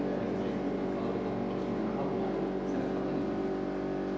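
Indistinct voices talking quietly over a steady electrical hum.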